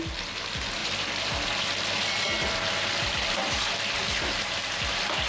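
Chili spice paste with green chilies and bell pepper sizzling steadily in a ceramic-coated wok while a wooden spatula stirs through it.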